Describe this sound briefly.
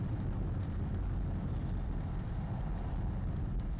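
Ford Escort's four-cylinder engine on twin Weber DCNF 40 carburettors, running steadily at about 3,000 rpm under way, heard loud from inside the cabin along with road and wind noise.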